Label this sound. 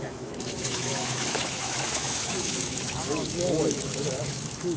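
pouring water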